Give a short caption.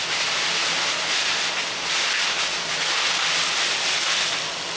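Floured cod loin sizzling gently in a nonstick frying pan: a soft, crackling hiss that swells and fades in irregular waves.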